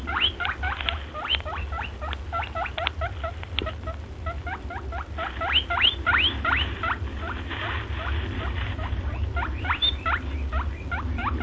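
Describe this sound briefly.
Small animal squeaking.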